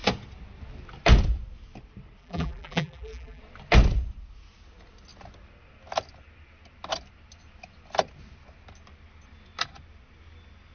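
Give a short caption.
Interior fittings of an Alfa Romeo Arna clicking and clunking as they are worked by hand: the door release handle, switches and dashboard levers. The sharp clicks come one after another.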